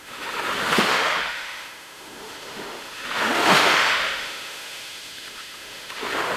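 Small sea waves breaking and washing up a sandy shore: three waves about three seconds apart, each a rush of water that swells and fades, with a quieter wash between them.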